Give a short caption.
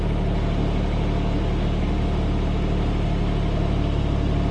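Kubota U17-3 mini excavator's three-cylinder diesel engine idling steadily.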